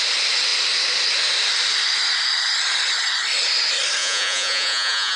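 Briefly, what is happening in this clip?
Corded angle grinder running steadily with its cleaning wheel against a steel upper control arm, grinding rust and grime off the A-frame: a constant motor whine over a rasping noise.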